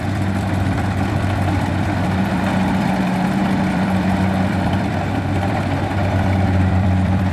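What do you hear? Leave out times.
Kubota DC70 rice combine harvester's diesel engine running steadily under load while the machine cuts rice in deep mud.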